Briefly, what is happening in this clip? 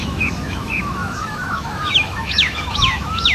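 Wild birds chirping and trilling in outdoor ambience, several birds overlapping, with quick repeated trills.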